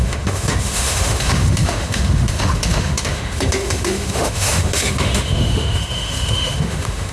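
Spoon stirring and clinking in a bowl as a Thai spicy salad (yum) is tossed, with scattered sharp clicks of utensils.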